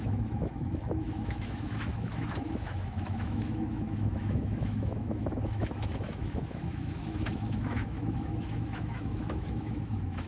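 Boat engine running steadily, a low even hum, with scattered clicks and knocks from gear on deck.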